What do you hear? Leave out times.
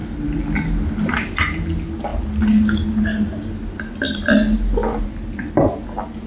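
Close-up eating sounds from a cheeseburger meal: chewing, lip smacks and small mouth clicks.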